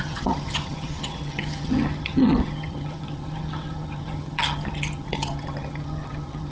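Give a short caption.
Close-up mouth sounds of people eating fufu and okra soup with their hands: scattered short wet smacks and clicks of chewing and finger-licking, over a steady low hum.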